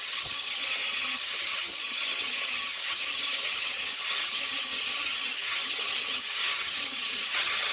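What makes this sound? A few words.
angle grinder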